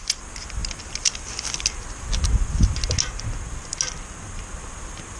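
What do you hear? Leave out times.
Metal tools clicking and clinking against a road-bike cassette as a lockring remover is seated in the lockring and a 24 mm spanner is fitted onto it, with a chain whip holding the sprockets. The clicks come irregularly.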